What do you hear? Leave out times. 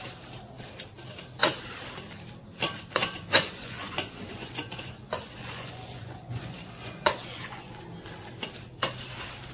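Kitchen utensils clinking and knocking against metal dishes and bowls.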